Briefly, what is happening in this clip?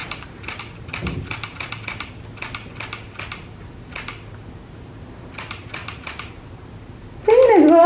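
Bursts of rapid light clicking from a spoon tapping and scraping a small feeding bowl.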